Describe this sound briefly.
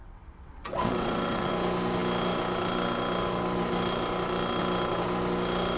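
Drill press running steadily while a Forstner bit bores into a rubber hockey puck.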